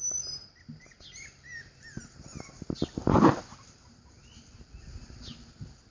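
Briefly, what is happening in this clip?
Young puppies whimpering and squeaking while they scuffle around a metal feeding pan, with many small clicks and knocks.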